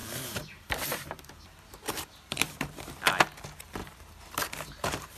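Clicks, knocks and rustling of a toy remote-control car's cardboard box and plastic packaging being handled and pried open, in irregular sharp taps.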